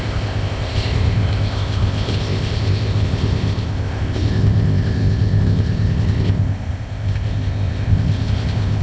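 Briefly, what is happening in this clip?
Off-road Jeep engine running under load, its pitch rising and falling in spells as it is revved and eased off.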